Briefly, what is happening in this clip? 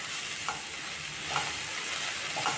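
Spatula stirring drumstick flowers and onions in a nonstick kadai.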